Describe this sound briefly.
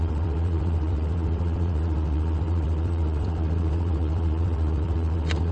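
Steady low drone of an ambulance's engine and running noise, heard from inside the cab.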